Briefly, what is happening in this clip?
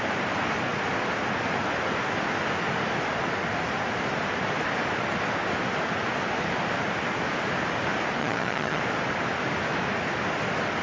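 The Beas River in flood, its fast, muddy current rushing past in a steady, unbroken wash of water noise.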